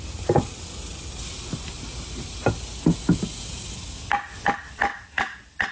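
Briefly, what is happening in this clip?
Sharp wooden knocks and taps as the parts of a wooden timberframe model are knocked apart.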